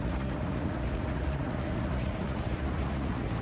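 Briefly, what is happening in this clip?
Wind rushing over the microphone of a riding motorcycle at road speed.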